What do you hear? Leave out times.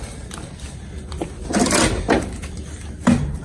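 Firewood blocks being worked off a pickup truck bed with a Fiskars hookaroon: the steel hook striking into the wood, and heavy blocks knocking on the bed and dropping to the ground. There are about half a dozen separate thuds and knocks with pauses between them.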